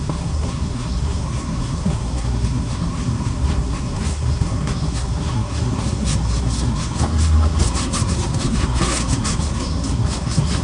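A hand rubbing stain into woven cane webbing in quick, repeated scratchy strokes, a little louder about seven and a half seconds in, over a steady low hum.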